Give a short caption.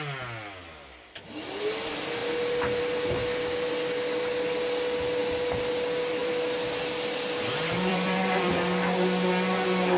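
Parkside detail sander sanding a wooden beam, with a vacuum attached to its dust port.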